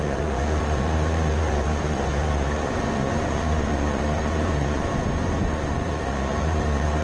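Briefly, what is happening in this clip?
Steady machinery drone holding several steady tones over a hiss.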